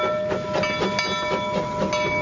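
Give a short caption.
Two-foot-gauge steam locomotive Monson No. 3, a little Forney tank engine, working along with a steady rhythmic exhaust chuff and steam hiss.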